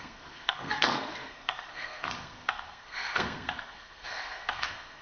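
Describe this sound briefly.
Performers' feet running, stamping and landing on a stage floor and crash mats: a string of irregular thumps and knocks with short noisy rushes in between.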